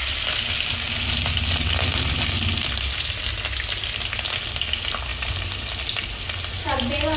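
Chopped onion, green chillies and curry leaves sizzling steadily in hot oil in an aluminium kadai, with a few light clicks from stirring.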